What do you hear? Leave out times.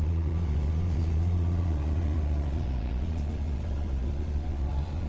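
Diesel engines of a Bobcat skid-steer loader and a Kubota mini excavator running steadily as they work and level soil.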